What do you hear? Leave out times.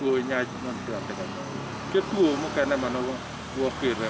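A man speaking in Acholi in a steady run of phrases, over a faint low rumble.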